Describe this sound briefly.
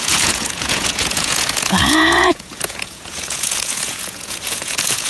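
Rustling and crinkling of dry leaf litter and twigs under feet and hands.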